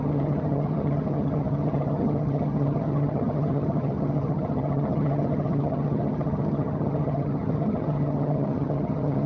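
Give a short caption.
Steady, unchanging low engine drone with a faint hum in it.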